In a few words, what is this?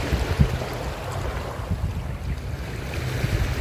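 waves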